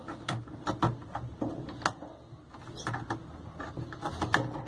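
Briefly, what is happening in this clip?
Irregular clicks, taps and knocks of metal and plastic as a washing machine's suspension rod and spring are handled and worked loose from the cabinet's plastic socket.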